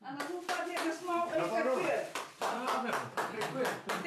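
A few people clapping their hands in quick irregular claps, starting about half a second in, under lively talk.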